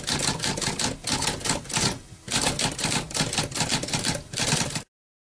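Typewriter typing: a rapid run of key strikes, several a second, with a brief pause about halfway through, stopping about four and a half seconds in.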